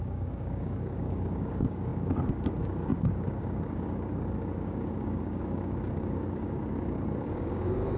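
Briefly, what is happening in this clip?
Detroit Diesel Series 60 diesel engine of a 2002 MCI D4000 coach, heard from inside the bus, running and getting steadily louder.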